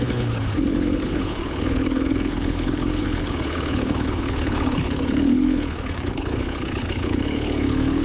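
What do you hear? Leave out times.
Off-road motorcycle engine running along a trail, its pitch rising and falling as the throttle is opened and closed.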